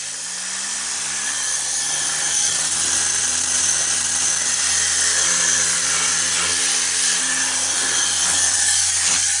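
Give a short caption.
Vacuum cleaner switched on.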